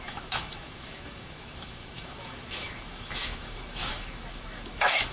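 A person sniffing sharply through the nose several times, a few short sniffs spread out, then a much louder snort near the end.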